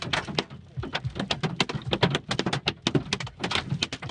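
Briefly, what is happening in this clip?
Hailstones hitting a car's roof and windows, heard from inside the cabin: a dense, irregular clatter of sharp hits that keeps up without a break.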